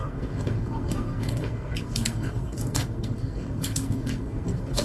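Cooked whole shrimp being peeled by hand: the shell and legs crackle and snap in a scattered series of short, sharp clicks.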